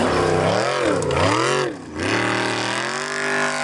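Formula Offroad hill-climb buggy engines revving hard at full throttle: the pitch swings up and down several times, then after a short dip an engine revs up and holds at a high, steady pitch.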